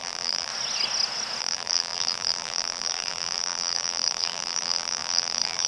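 A steady, high-pitched chorus of chirring insects, with a few faint short calls over it.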